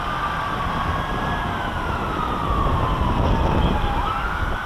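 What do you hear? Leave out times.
Emergency-vehicle siren sounding a wail: a quick rise in pitch.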